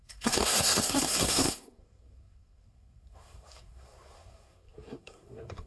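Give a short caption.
Clarke Pro 90 MIG welder laying a short spot weld on thin sheet steel.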